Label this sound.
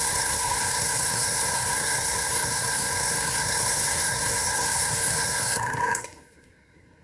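airbrush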